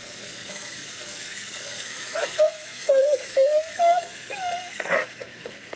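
Battery-powered toy train running with a steady whirr. About two and a half seconds in, a young child's wordless squeals and babble come in over it, ending a little before the end.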